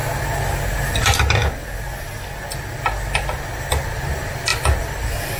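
Screwdriver work on the wheelchair drive unit's frame: a self-tapping screw being backed out to free the control unit, with a sharper knock about one and a half seconds in and scattered small clicks and ticks after it, over a steady low hum.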